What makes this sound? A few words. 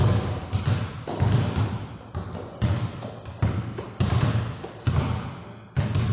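basketball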